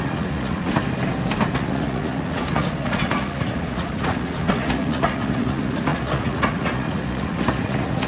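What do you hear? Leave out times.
Train coaches rolling along track.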